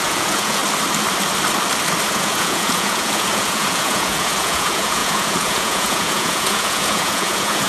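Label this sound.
river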